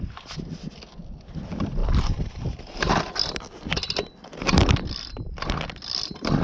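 Gas-powered StrikeMaster ice auger being pull-started: several hard yanks on the recoil starter cord, each a short whirring surge, without the engine catching and running.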